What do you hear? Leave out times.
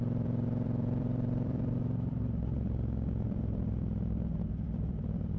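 Triumph Bonneville Bobber's 1200 cc parallel-twin engine heard from the saddle.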